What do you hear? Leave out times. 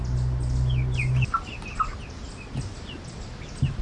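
Scattered knocks and taps as wooden strips are handled and held against a wall.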